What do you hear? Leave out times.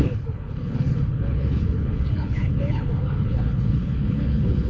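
Busy outdoor market ambience.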